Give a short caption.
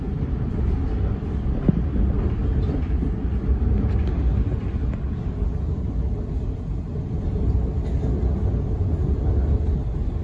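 TTC Line 2 T1 subway train running on surface track, heard from inside the front car: a steady low rumble of wheels on rail.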